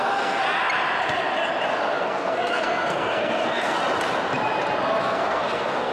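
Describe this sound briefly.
Busy badminton hall: repeated racket strikes on the shuttlecock and sneakers squeaking on the court floor, over a steady babble of many voices in a large, echoing hall.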